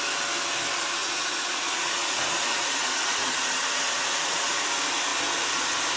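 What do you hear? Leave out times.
Xiaomi Mi Robot Vacuum Mop 2S robot vacuum running across a tiled floor, its suction fan making a steady rushing noise with a faint steady hum.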